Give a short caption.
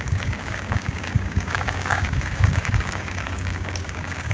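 Light, steady rain falling and pattering, with irregular low rumbling underneath.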